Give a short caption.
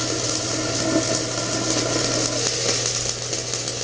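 Stick (SMAW) welding arc crackling and sizzling steadily as an electrode runs a flare-bevel weld on thick-walled steel square tubing.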